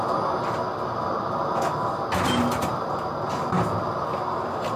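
A refrigerator door shut with a knock about two and a half seconds in, followed a second later by a short sharp click, over a steady kitchen hum.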